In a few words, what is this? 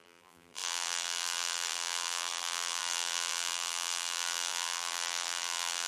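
angle grinder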